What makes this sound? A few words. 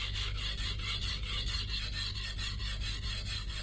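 knife sharpening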